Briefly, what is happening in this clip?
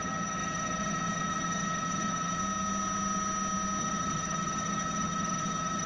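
A steady mechanical drone: an even hiss with several constant whining tones, low and high, that never change.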